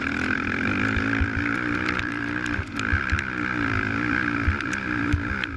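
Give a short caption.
Racing ATV engine running hard, heard from on board, revving up and down as the rider works the throttle, with knocks and rattles from the rough dirt track.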